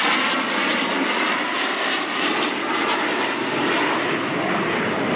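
Jet noise from two F/A-18E/F Super Hornets flying past together, a loud steady roar that grows a little louder in the second half.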